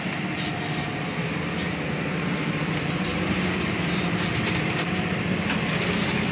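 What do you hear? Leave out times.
Pilot boat's engines running steadily, heard inside the wheelhouse, under a constant hiss of wind and sea.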